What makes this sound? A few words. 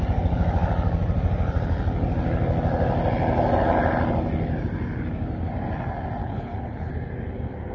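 engine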